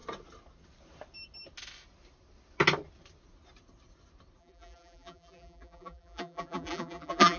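Hands handling the metal chassis and leads of a vintage CRT television: scattered clicks and knocks, a sharp knock about two and a half seconds in, and a run of knocks near the end, the loudest about seven seconds in.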